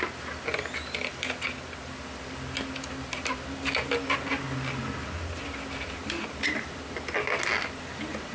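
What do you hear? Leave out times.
Hands handling a rubber balloon stretched over a small tin can: scattered small clicks, taps and rubbing.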